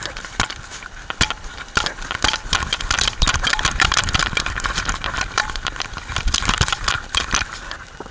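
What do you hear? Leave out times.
Handling noise from a camera worn by a Jack Russell terrier.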